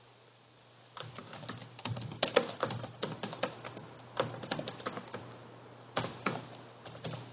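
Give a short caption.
Typing on a computer keyboard: two runs of quick key clicks, a class name being typed, with a short pause between them.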